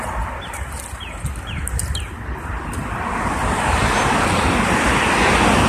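Wind buffeting the microphone with a steady low rumble, and a rising hiss of shallow water swishing as hands move through a plastic wading pool. A few short falling chirps sound in the first half.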